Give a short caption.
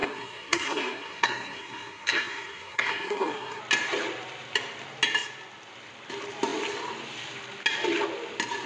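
A spoon stirring and scraping chicken pieces and carrot strips frying in hot oil in a metal pot, the food sizzling throughout.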